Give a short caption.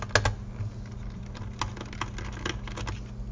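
Small screwdriver backing tiny screws out of a laptop's plastic bottom case: scattered light, irregular clicks and ticks of the bit, screws and plastic, over a steady low hum.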